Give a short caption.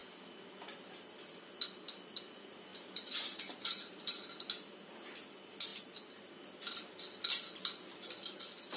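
Scattered light clinks and taps as peeled banana pieces are put into a stainless steel mixer-grinder jar, with bangles clinking on the wrist.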